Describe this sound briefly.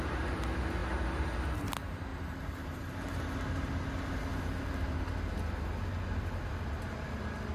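Interior sound of a 2001 Orion V bus's Detroit Diesel Series 50 EGR engine and Allison B500R6 automatic transmission under way, with a heavy low rumble.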